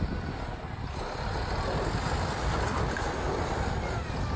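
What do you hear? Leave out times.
Diesel wheel loader's engine running steadily under load as its bucket pushes into a pile of earth, with a faint whine that slides slowly in pitch.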